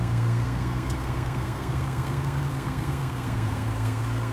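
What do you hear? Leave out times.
Mark VII ChoiceWash XT automatic car wash running on a car: a steady mechanical hum from its spinning cloth brushes and motors.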